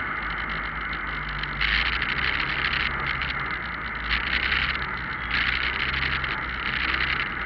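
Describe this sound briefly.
Motorcycle riding in traffic, its engine running under steady wind noise on the mounted camera's microphone. The engine pitch rises and falls with the riding.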